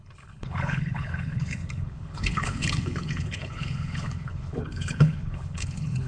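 Sea water lapping and trickling against the hull of a small outrigger boat, a steady noisy wash that jumps louder a little under half a second in. There are a few faint clicks and a single short knock about four and a half seconds in.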